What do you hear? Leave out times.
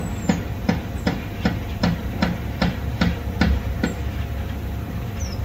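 Grey wagtail calling: thin, high chirps and short falling whistled notes, repeated on and off, over a steady low rumble.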